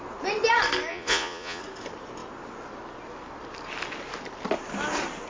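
A child's high voice calling out in short wordless bursts, with a single sharp knock about half a second in and another fainter voice sound near the end.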